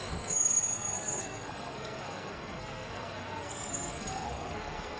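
Elevated NYC subway train approaching on curved track: a steady rumble with thin, high wheel squeals that come and go, near the start and again about four seconds in.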